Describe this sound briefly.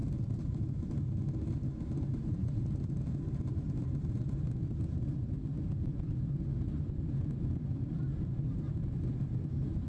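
Jet airliner's engines at takeoff power, heard from inside the cabin: a loud, steady deep roar through the takeoff roll and climb-out.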